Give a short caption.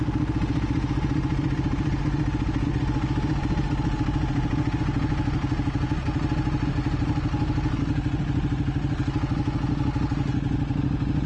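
Ducati Panigale R's V-twin engine through an Akrapovic titanium full exhaust, heard from the rider's seat, running at steady low revs while the bike rolls slowly.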